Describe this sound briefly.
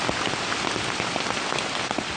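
Steady rainstorm, with many individual drops ticking sharply on a surface close by.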